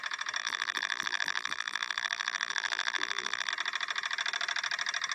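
Magnetic stirrer running with a stir bar spinning in a beaker of liquid: a steady high whine with a fast, even flutter.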